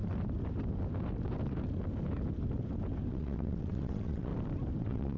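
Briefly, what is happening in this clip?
Loud, steady wind buffeting on the microphone, with a vehicle's running noise underneath.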